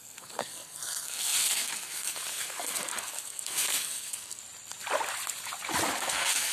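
A person moving through brush at a muddy stream's edge: leaves and dry palm fronds rustling, with water splashing and sloshing, in uneven swishes. The loudest one is sharp and comes about three and a half seconds in.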